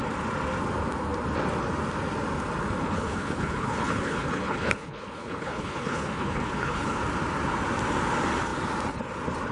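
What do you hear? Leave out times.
Steady rumble of engines and road traffic around a steel-frame construction site, with a faint steady whine and a few brief knocks.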